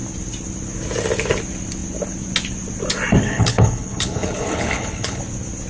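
Crickets trilling steadily in the background, with a few light clinks of plates on a table and two louder knocks about three and a half seconds in.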